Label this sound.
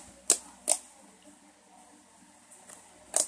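slime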